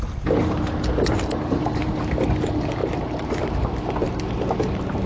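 Spinning reel being cranked to retrieve line: a steady whirr with many irregular small ticks, starting abruptly about half a second in.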